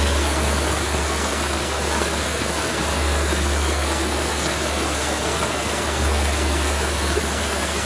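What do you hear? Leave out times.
Mountain river rushing steadily over rocks.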